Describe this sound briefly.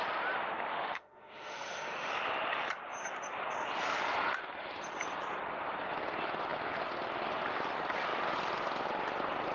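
Steady road-traffic noise, broken several times by sharp clicks where the sound jumps in level at cuts between clips.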